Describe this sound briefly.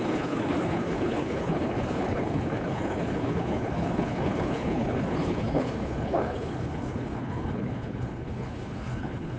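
A Metro-North train of Bombardier Shoreliner coaches rolling steadily past as it departs, with thin high wheel squeals now and then.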